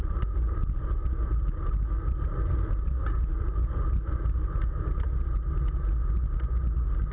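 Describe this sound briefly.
Wind buffeting the microphone of a camera on a road bicycle while riding, a steady low rumble with a constant hum running through it.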